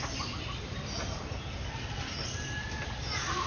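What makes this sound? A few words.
bird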